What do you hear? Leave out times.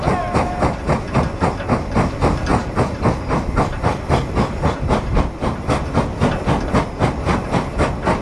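Frisco 1630, a 2-8-2 Mikado steam locomotive, working hard under a heavy freight train, heard from atop its tender.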